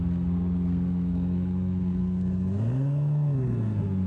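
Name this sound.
car engine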